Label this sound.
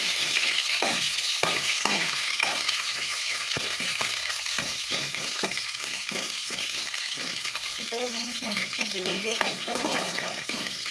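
frying onions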